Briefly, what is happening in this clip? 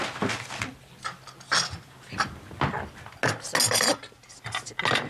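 China plates, cups and cutlery clinking in separate sharp knocks as a breakfast table is cleared.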